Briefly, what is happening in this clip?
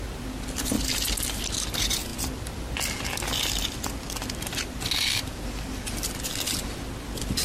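Fingers crushing pieces of cured construction foam: crunchy, sticky crackling that comes in irregular bursts with short pauses between them.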